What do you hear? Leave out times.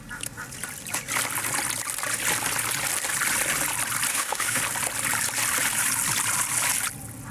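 Water sloshing and splashing in a plastic tub as dry grey powder is poured in and hands stir the watery slurry: continuous wet swishing and dribbling with irregular splashes.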